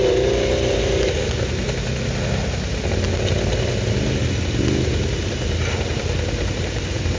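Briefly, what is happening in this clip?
Quad bike engines revving in bursts over a steady low engine rumble, the pitch climbing and dropping with the throttle.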